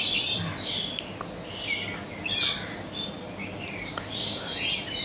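Small birds chirping, many short overlapping calls, over faint steady background noise.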